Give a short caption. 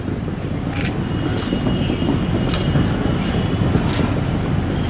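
Steady low rumble of outdoor ambient noise, with a few sharp clicks scattered through it.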